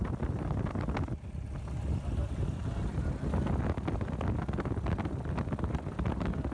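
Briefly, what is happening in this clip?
Single-engine light aircraft's piston engine running steadily with a low hum, heard from inside the cabin.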